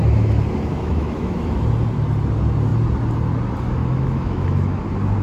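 City street traffic: car engines and tyres on the road alongside, a steady low hum over a general street noise.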